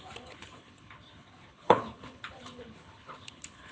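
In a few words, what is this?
screwdriver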